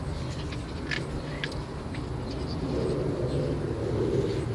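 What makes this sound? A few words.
engine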